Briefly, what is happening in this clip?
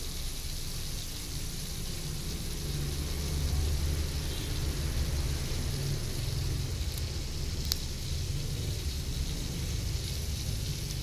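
Gas burner under a large steel wok running steadily, a low rushing rumble with a thin hiss over it from fat heating in the pan.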